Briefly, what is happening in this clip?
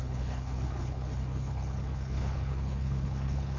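Alexander Dennis Trident/Enviro400 double-decker bus engine heard from inside the passenger saloon while under way: a loud, steady low drone at an even pitch. The loudness of the drone is the sign of a blown exhaust.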